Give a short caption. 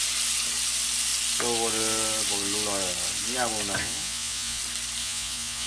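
Hot oil sizzling steadily in a nonstick frying pan as chopped aromatics fry, stirred with a wooden spatula.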